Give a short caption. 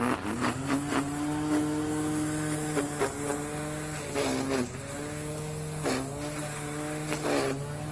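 Electric string trimmer cutting grass, its steady motor whine dipping in pitch and recovering over and over as the line bites into the grass, with short ticks as it strikes.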